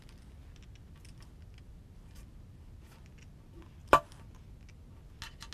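Hands handling 3D-printed plastic parts and a glue tube on a desk: faint scattered clicks, one sharp click about three and a half seconds in, and a quick run of small taps near the end.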